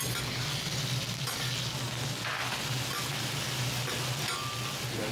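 Okonomiyaki frying on a hot iron griddle: a steady sizzle over a low hum, broken by several sharp clicks and one longer scrape nearly two and a half seconds in.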